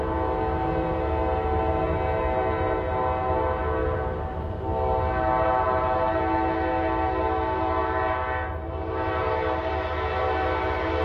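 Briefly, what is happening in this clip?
Nathan K5LA five-chime horn on a Kansas City Southern ES44AC locomotive. It sounds first as a fainter steady chord.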